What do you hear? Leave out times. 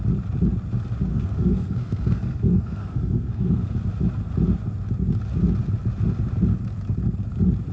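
Strong gusty tropical-storm wind with rain buffeting the car and microphone, a loud low rumble that keeps surging and easing.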